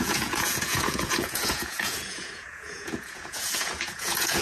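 Plastic bags of diamond-painting drills and a paper sheet being handled, giving an irregular crinkling and rustling. It is busiest in the first second or so, thins out in the middle and picks up again near the end.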